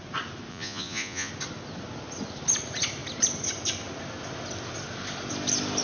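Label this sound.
animal calls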